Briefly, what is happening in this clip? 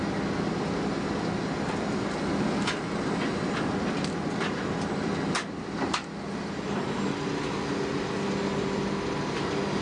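Doppstadt DW-3060 slow-speed shredder crushing tree stumps, its diesel engine droning under load alongside the excavator.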